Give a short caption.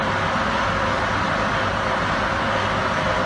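Steady machine hum with a faint held tone, from the computer and ventilation equipment around an MRI workstation.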